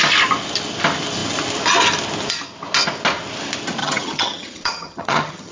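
Chicken, broccoli and onion sizzling in a wok while a metal spatula stirs and tosses them, with sharp clanks of the spatula against the wok. The sizzle dies down about two-thirds of the way through and swells again near the end.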